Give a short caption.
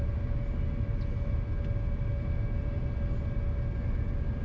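Claas Lexion 8800TT combine harvester running under load while harvesting, heard from inside its cab: a loud, steady deep rumble with a thin steady whine over it.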